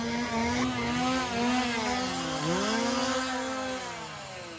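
Chainsaw revving: the engine is held at a steady pitch for about four seconds, then drops away, while other revs swoop up and down around it.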